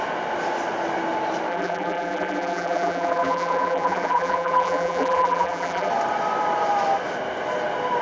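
E233-5000 series electric train heard from inside its motor car while slowing: the whine of the VVVF inverter and traction motors falls in pitch, then holds steady high tones over the rumble of the wheels on the rails. About seven seconds in the tones stop abruptly and the sound drops a little.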